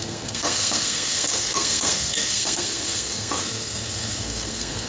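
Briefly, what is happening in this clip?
Onions, tomatoes and dried red chillies sizzling in hot oil in a stainless-steel kadai, with a slotted metal spatula scraping and clicking against the pan as they are stirred.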